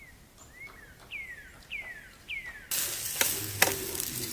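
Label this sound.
frying food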